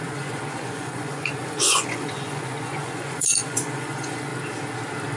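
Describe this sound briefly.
Small pot of water boiling on a gas stove, a steady bubbling.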